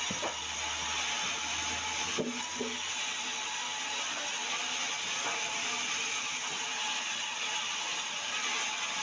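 Sawmill band saw running and cutting lengthwise through a sengon log, a steady loud hiss of the blade in the wood. There are a couple of sharp knocks, one shortly after the start and a louder one near two and a half seconds in.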